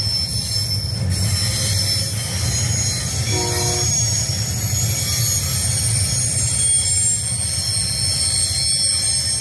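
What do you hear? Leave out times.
Container wagons of a TasRail freight train rolling past, their steel wheels squealing high-pitched against the rail over a steady low rumble.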